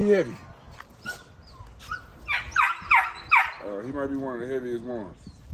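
American Bully puppies crying: a falling yelp at the start, a quick run of short high yips around the middle, and a longer wavering whine just before the end.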